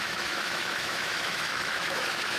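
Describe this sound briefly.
Skin-on chicken thighs sizzling steadily in hot oil in a large skillet.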